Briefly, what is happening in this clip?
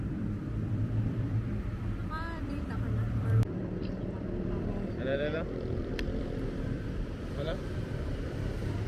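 Steady low rumble of city road traffic.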